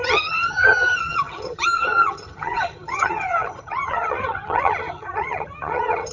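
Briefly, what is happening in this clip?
Newborn English setter puppies squeaking and whimpering.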